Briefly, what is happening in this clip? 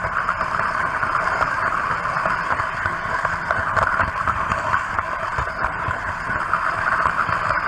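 Märklin H0 model train running along metal track, heard from on board: a steady whirring rattle of wheels and drive with a few sharp clicks from the rail joints.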